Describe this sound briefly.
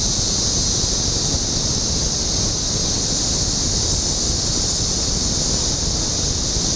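Dense, steady high-pitched insect drone of tropical forest.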